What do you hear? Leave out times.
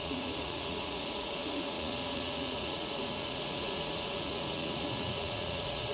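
TIG welding arc on an inverter welder, started by lift-arc, burning steadily: an even hiss with a constant hum-like tone underneath. The arc is very stable.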